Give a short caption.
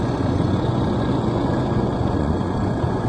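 Steady car driving noise: engine hum and road rumble in city traffic.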